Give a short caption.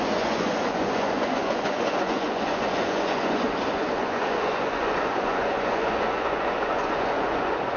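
New York City subway train running on track at a steady level, a continuous noise of wheels on rail with no pauses or stops.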